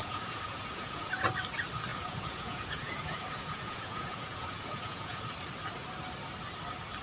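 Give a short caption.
Insects droning steadily at a high pitch.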